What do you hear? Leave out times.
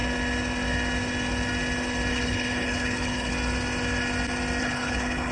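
Small 24 V DC linear actuator's electric motor and gearbox running with a steady hum as the rod moves.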